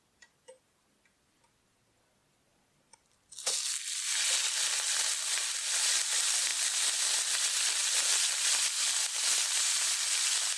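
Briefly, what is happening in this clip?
Ground beef frying in hot oil in a saucepan: a few faint ticks.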